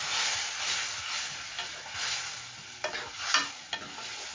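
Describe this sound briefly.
Steel ladle stirring a watery tomato-and-sev gravy in a stainless steel kadai.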